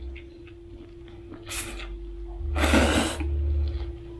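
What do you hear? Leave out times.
A person slurping rice vermicelli noodles into the mouth.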